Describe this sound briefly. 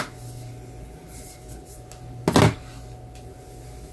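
Handling noise as a makeup palette is set down: a small click.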